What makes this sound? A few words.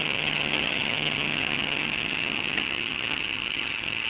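passenger train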